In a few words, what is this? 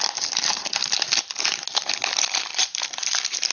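booster pack wrapper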